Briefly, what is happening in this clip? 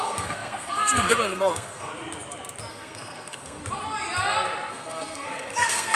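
A basketball bouncing on a hardwood gym floor, with several thumps, over players' and spectators' shouts and chatter in the gymnasium.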